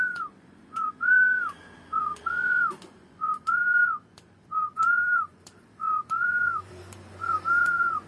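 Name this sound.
whistling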